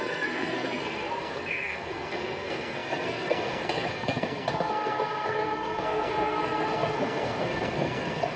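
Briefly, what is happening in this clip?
Passenger coaches rolling along the station track, wheels clattering, with several rising squeals.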